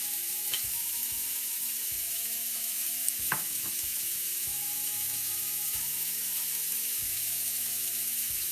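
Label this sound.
frying food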